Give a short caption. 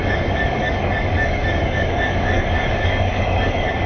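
Passenger train of ICF coaches rolling past as it pulls out of the station, the wheels rumbling steadily on the rails with a thin high squeal running through it.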